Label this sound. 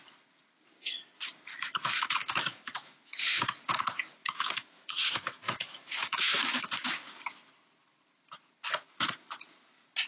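computer keyboard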